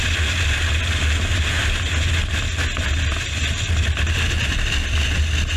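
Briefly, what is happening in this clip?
Steady low rumble and rushing wind of a vehicle running down a runway close behind a landing U-2 spy plane.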